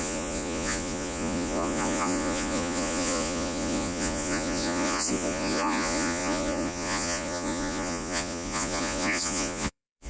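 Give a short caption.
Honeybee colony buzzing steadily in an open hive.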